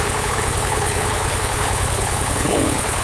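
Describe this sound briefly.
Portable band sawmill's engine running steadily.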